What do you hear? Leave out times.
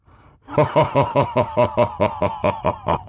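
A man laughing: a short chuckle.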